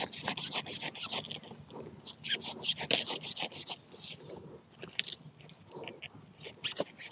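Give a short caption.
Rustling and crackling of dry bamboo leaves and stalks being pushed through and handled, with birds chirping on and off.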